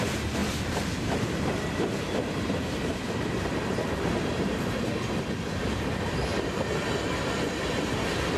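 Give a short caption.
Freight train of covered hoppers and tank cars rolling past at close range, wheels clicking and rumbling over the rails, with faint high-pitched wheel squeals.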